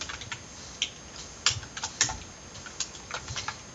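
Computer keyboard being typed on: faint, irregular key clicks.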